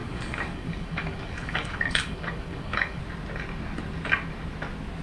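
A person chewing a mouthful of shawarma close to the microphone: irregular wet smacks and clicks of the mouth and food, a few each second, over a steady low hum.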